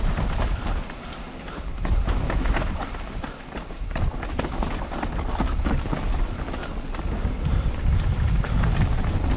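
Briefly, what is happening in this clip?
Mountain bike riding fast down a dirt singletrack: wind rumbling on the camera's microphone, with tyres on dirt and the bike rattling and clicking over bumps.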